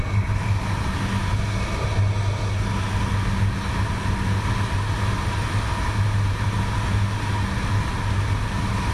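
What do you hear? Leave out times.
1978 Suzuki GS750's air-cooled inline four-cylinder engine running steadily at cruising speed under way.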